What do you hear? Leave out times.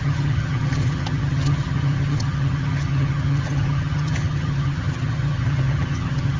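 Blue-tongued skink licking and biting into soft, wet food: faint, scattered sticky clicks and squishes over a steady low hum.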